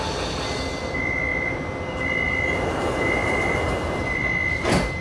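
Metro train door-closing warning: a high beep sounding about once a second while the sliding car doors close, with a single knock about five seconds in as the doors shut. The train's steady low hum runs underneath.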